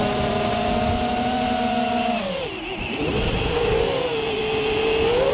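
Freestyle FPV quadcopter's brushless motors and propellers whining in flight. The pitch drops sharply about two and a half seconds in as the throttle is cut for a dive or flip, stays lower for a while, then climbs back as power comes up again near the end.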